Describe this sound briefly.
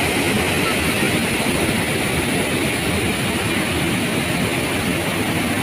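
Steady rushing noise of a river in flood pouring through a concrete weir.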